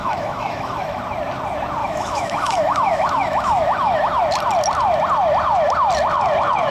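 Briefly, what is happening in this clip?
Emergency vehicle siren in a fast yelp.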